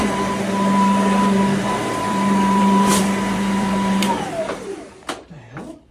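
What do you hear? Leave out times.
Tornado Roam upright vacuum cleaner running on carpet with a steady whine over a low hum.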